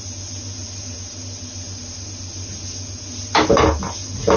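A wooden spatula stirring sautéed onions in a nonstick frying pan, scraping against the pan in two short strokes in the last second and a half. Before that there is only a faint steady low hum.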